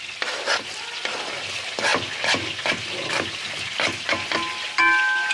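Chopped onion, minced garlic and lemon zest scraped off a white cutting board with a wooden spatula into hot butter and olive oil, sizzling in the pan, with a series of sharp scrapes and knocks from the spatula on the board. A steady high tone comes in about four and a half seconds in and holds.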